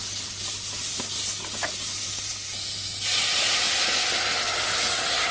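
White turnip pieces sizzling in oil in a stainless saucepan. About three seconds in, water is poured in from a bottle, and the sizzle turns into a louder, steady hiss of steam off the hot pan.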